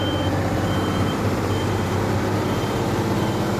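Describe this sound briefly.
Fire tanker trucks' diesel engines running steadily.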